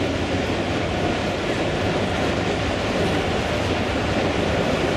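Model trains rolling along the layout's track, a steady rumble with some wheel clatter, over the constant noise of a large exhibition hall.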